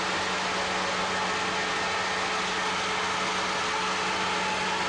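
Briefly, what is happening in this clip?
ARN460 crawler combine harvester running steadily as it cuts and threshes standing rice: a loud, constant machine drone with a steady low hum.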